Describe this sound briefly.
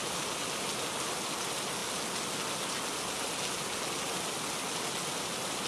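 Steady rain: an even hiss that does not change.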